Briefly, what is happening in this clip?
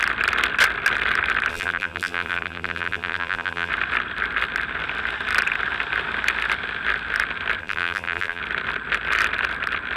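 Riding noise of a bicycle on a tarmac road, heard through an action camera carried on the ride: a steady hiss of tyre and wind noise.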